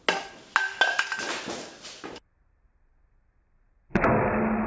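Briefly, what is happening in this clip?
Air rifle pellets striking small metal targets.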